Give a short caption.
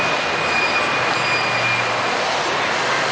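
Steady road traffic on a busy city avenue: a continuous wash of cars and buses driving past.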